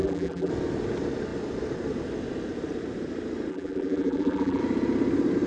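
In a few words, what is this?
motorcycle engine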